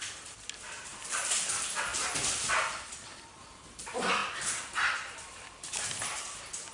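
Young dogs at play barking and yipping in short, separate bursts, about half a dozen times.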